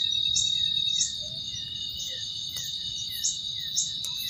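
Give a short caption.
Night chorus of crickets and other insects.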